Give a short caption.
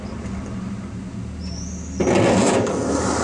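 Skateboard.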